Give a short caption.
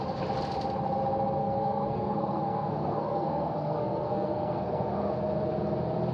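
Interior of a Mercedes-Benz O 530 Citaro city bus under way: engine and drivetrain whine with body rattles.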